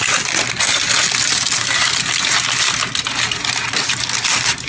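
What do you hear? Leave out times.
Aluminium foil crinkling and crackling in irregular rustles as a foil wrap is pulled open by hand.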